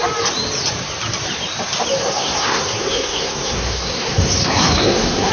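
Javan grey-throated white-eye (opior Jawa) giving short, scattered high chirps and whistles, with a louder run of quick downward-sweeping notes about four seconds in.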